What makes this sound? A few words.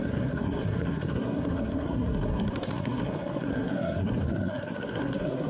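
tractor engine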